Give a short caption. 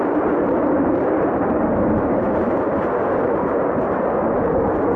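Boeing F-15QA Eagle's twin jet engines, a loud, steady rush of jet noise as the fighter flies a touch-and-go circuit.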